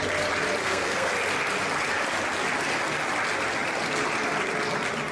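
Audience applauding steadily, the clapping starting suddenly.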